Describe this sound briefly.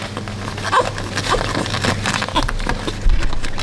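Newborn puppy suckling at a milk syringe: a run of small wet clicks and smacks with a few faint squeaks.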